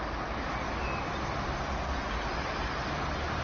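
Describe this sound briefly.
Steady outdoor background noise.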